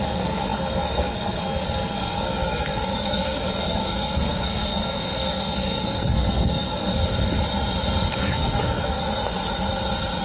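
Standing steam locomotive hissing steadily as steam escapes from it, with a brief low rumble swelling up about halfway through.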